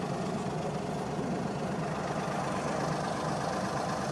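Small passenger river boat's engine running steadily as the boat moves off across the water.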